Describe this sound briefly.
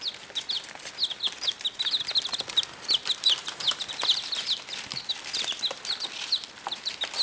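Baby chicks peeping almost without pause: many short, high, falling chirps. Light clicks come from their pecking and scratching on newspaper.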